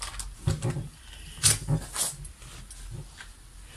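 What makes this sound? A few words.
handling noise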